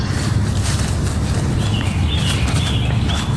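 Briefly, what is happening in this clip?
Footsteps of a person and a small dog on a leash moving over grass and fallen leaves, with a few sharp light clicks.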